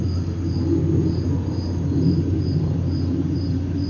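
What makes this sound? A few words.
cricket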